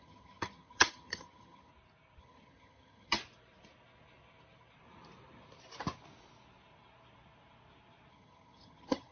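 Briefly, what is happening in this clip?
Plastic DVD cases being handled.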